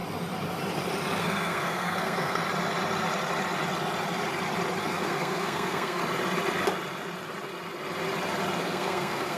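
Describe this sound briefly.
Miele WS 5406 washing machine filling.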